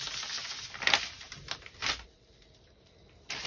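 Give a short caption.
Dry powder poured from a plastic bag onto wet paste in a plastic tray.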